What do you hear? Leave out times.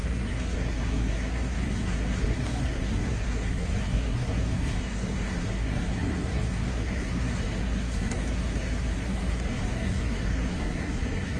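Gas pressure washer engine running steadily, a continuous low drone.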